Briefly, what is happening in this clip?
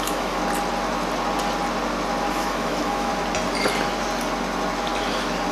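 Metal fork clinking and scraping against a ceramic plate while cutting a pancake.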